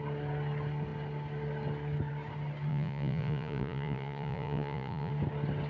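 Motorboat engine running at a steady pitch, with water splashing against the hull as the boat moves along.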